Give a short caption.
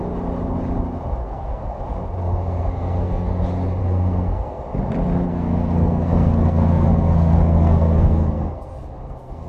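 Semi truck's diesel engine running at highway speed over road noise.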